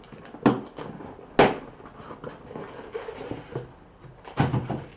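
Unpacking glass candle jars from a shipping box: a few sharp knocks and clatters, the loudest about one and a half seconds in, with rustling of packing material between and a cluster of knocks near the end.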